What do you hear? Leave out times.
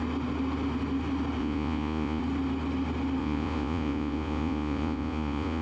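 Diesel engine of a LiuGong single-drum vibratory roller compactor running steadily under load as the roller drives over a spread stone base, compacting it, with a deep, even drone.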